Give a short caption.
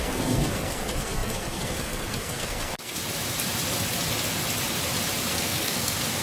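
Rain in three recordings joined by abrupt cuts. First comes steady rain on a wet street.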